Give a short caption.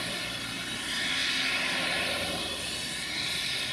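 Sulzer diesel engine of a CFR 060-DA (LDE2100) diesel-electric locomotive running under power as it approaches, with a high whistling whine from its turbochargers over the engine drone.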